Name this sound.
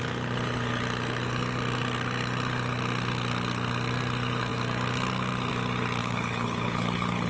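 tractor engine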